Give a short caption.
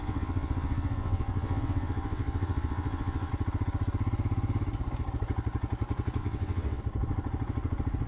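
A vehicle's engine running steadily on the move, with road noise.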